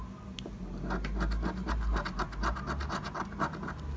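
A coin scratching the scratch-off coating of a paper scratch card, starting about a second in: quick back-and-forth rasping strokes, about six a second.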